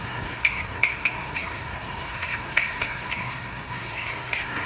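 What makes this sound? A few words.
wok spatula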